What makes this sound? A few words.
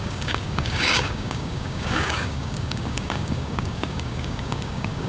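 campfire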